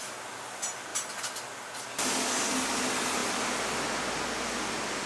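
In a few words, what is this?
background noise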